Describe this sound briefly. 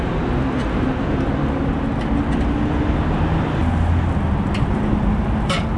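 Steady loud rushing background noise with a low hum, broken by a few light metallic clicks as a metal tool works chicken pieces on a wire barbecue grill rack.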